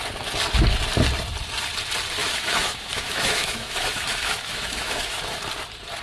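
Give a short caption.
Cardboard box and packaging handled.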